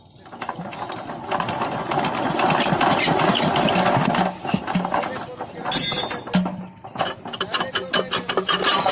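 Single-cylinder diesel engine being hand-cranked to start: a fast metallic clatter that builds over a few seconds, breaks off about halfway with a clank, then comes again briefly.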